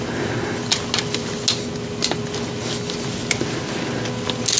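Hand ratchet wrench clicking as bolts are tightened to about 40 inch-pounds: scattered single clicks, then a quick run of ratchet clicks near the end.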